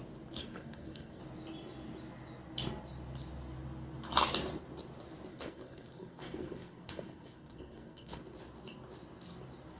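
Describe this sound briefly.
Close-up mouth sounds of eating pani puri: wet chewing with small crisp snaps.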